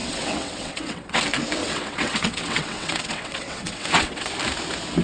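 Plastic-wrapped skis being slid out of a long cardboard box: cardboard scraping and plastic wrap rustling, with scattered small knocks.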